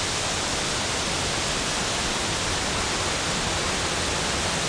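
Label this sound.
waterfall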